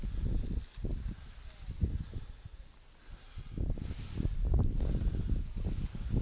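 A hunting dog pushing through tall dry grass: stems brushing and scraping against a low, dog-carried camera, with irregular footfalls and knocks. The sound rises and falls unevenly, with a brief louder hiss about halfway through.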